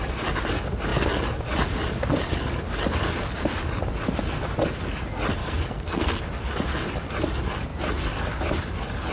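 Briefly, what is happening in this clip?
Footsteps scuffing along a path, irregular light clicks and scrapes over faint outdoor background.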